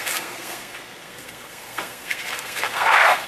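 Pages of a paperback budget planner rustling as it is flipped through, with a louder rustle of paper near the end as the book is laid open flat.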